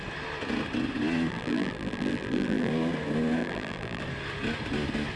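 Race car engine heard from on board, its note rising and falling in short swings as the throttle and revs change.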